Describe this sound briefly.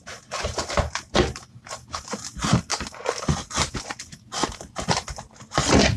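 Irregular knocks, thuds and rustling from objects being handled right at the microphone.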